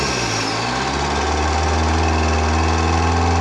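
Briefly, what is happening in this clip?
A 3.0-litre turbo diesel engine in a Holden Colorado ute, running steadily at idle.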